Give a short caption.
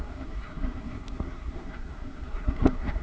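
Mountain bike riding over a bumpy dirt trail, heard from a camera mounted on the handlebar: a steady low rumble of wind and tyres with frequent irregular knocks and rattles as the bike jolts over the ground.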